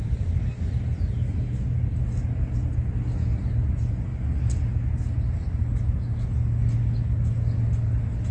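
A steady low rumble runs throughout. From about one and a half seconds in come many faint, light ticks and scrapes of a hand hoe chopping into dry soil.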